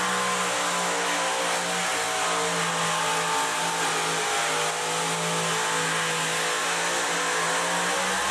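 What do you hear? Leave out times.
Pulling vehicle's engine running hard at full throttle during a pull.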